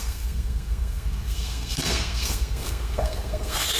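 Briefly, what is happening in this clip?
Masking tape being pulled off the roll and pressed onto a pickup's paint around the taillight: soft rubbing and scuffing strokes.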